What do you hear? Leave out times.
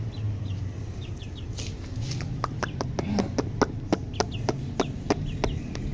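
Chickens pecking feed off a hard tiled floor.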